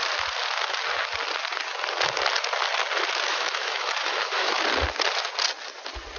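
Wind rushing and crackling over the microphone on a motorcycle at about 100 km/h. Near the end a low rumble joins in as the bike begins to slow.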